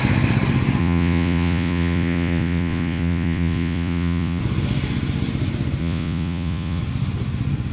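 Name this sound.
engine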